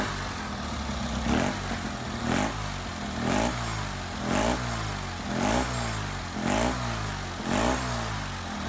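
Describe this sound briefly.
Tuned 700cc air-cooled two-cylinder Fiat 500/126 engine running on its twin-choke carburettor.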